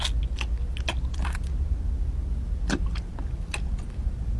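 French bulldog chewing food held in its paws: irregular wet clicks and smacks of its mouth over a low steady hum.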